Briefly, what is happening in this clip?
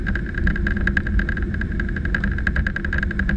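Boeing 767-300ER jet engines at low thrust while the airliner taxis after landing, heard from inside the cabin: a steady whine over a dense low rumble.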